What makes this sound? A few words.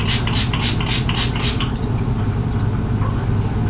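spray bottle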